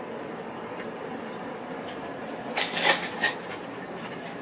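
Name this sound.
cutlery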